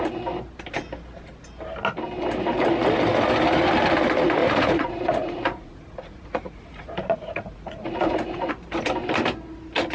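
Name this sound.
sewing machine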